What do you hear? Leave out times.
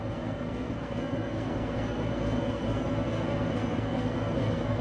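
Diesel train running along the line.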